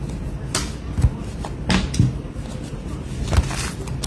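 Trading cards being flipped through by hand, one sliding off another, with a few sharp card snaps about a second and two seconds in. Near the end a pack wrapper starts to crinkle.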